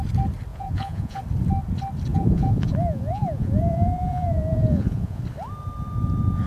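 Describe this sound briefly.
Minelab Equinox 800 metal detector tones.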